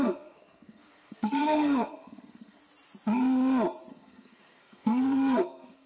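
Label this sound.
orangutan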